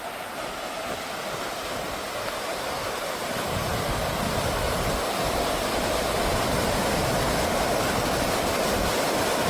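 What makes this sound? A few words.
river rapids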